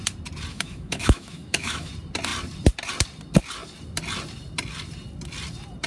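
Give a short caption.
Coffee beans crackling as they roast in a cast-iron pot.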